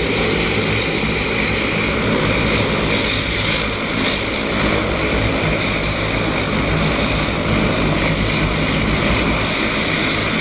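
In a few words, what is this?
turboprop aircraft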